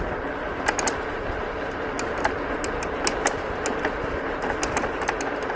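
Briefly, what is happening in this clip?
Egret X electric scooter riding over gravel: a steady rolling noise from the tyres, with many short, sharp clicks and ticks from stones and rattles scattered through it.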